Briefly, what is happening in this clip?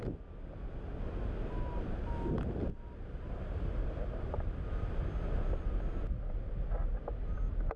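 Airflow rushing over the camera microphone of a rigid-wing hang glider in flight, a steady loud rush with a thin tone that slowly wavers in pitch. A few sharp clicks break through now and then.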